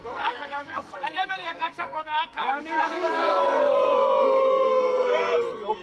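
Several voices call out and talk over one another in excited group prayer. About three seconds in, one voice rises into a long, loud, drawn-out cry held for about two and a half seconds, sliding slightly down in pitch.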